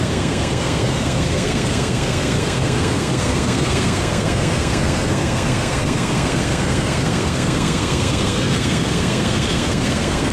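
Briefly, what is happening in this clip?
Steady, loud rush of fast-flowing river water, an even noise with no breaks.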